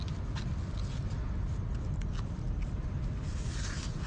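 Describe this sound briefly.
Kittens meowing.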